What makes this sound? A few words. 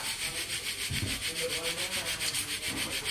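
cooking pot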